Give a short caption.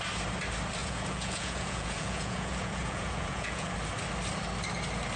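Heavy diesel machinery engine running steadily, with several sharp metallic clanks scattered through.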